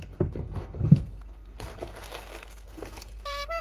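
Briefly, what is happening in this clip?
Plastic food packaging and bags crinkling as groceries are handled and put into a refrigerator.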